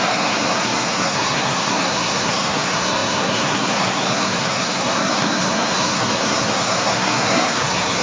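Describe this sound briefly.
Water pouring over the crest of a rubber dam and spilling down its face: a steady, even rushing noise.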